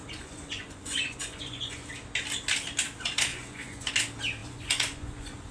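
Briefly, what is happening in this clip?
A piece of sheet metal being cut and handled by hand: clusters of sharp metallic clicks and clinks, several in quick succession, over a faint steady hum.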